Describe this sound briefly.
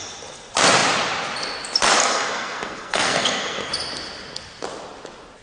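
Badminton rally.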